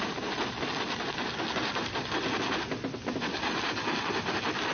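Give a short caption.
Filbert brush scrubbing white paint onto canvas in short round strokes: a faint, rapid scratching of bristles on the canvas weave.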